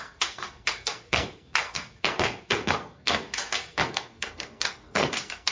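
Dancers clapping and stomping on a hard floor: a quick, slightly uneven run of sharp claps and foot hits, about five a second.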